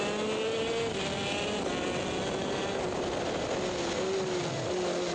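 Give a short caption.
TM K9C 125cc two-stroke shifter kart engine running hard on a flying lap, its pitch climbing under acceleration and falling away several times as the kart brakes and shifts down for corners.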